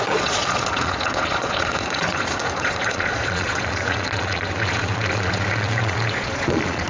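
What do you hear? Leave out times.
Water running from a samovar's tap in a thin stream into a cut-crystal glass, filling it.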